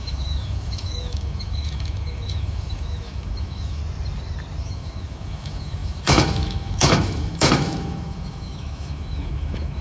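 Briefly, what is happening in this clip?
Rubber mallet knocking a plastic glide into the cup of a wrought iron chair foot.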